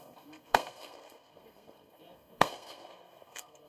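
Two sharp rifle shots, about two seconds apart, fired elsewhere on the range.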